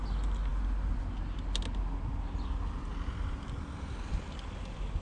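Wind buffeting the microphone in a fluctuating low rumble. Over it come a few light metallic clicks of battery cable ring terminals being handled and seated on the battery posts, the sharpest about a second in.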